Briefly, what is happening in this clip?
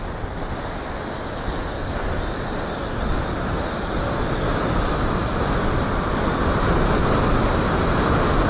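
Airflow rushing over the onboard camera microphone of a model aircraft in flight, a steady roar that swells and eases with the manoeuvres.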